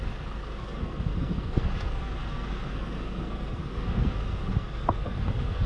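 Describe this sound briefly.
Toyota Hilux engine idling steadily, heard from inside the cab while the truck stands still.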